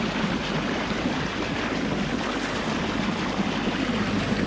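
Water rushing and splashing against the hull of a fishing boat under way, a steady loud rush of spray and wake close at the waterline.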